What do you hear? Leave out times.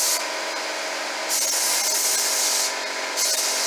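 Paint spray gun hissing in several bursts as it is triggered over a cabinet door panel.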